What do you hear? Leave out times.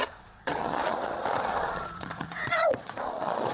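Skateboard wheels rolling and carving through concrete bowls and transitions, broken by frequent sharp clacks of the board on coping and on landings.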